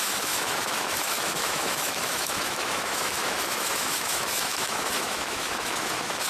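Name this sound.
reed thatch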